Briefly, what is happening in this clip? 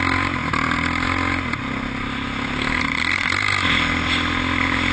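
A sport quad's engine heard from the rider's helmet camera, revving up and down as it is ridden around a dirt track.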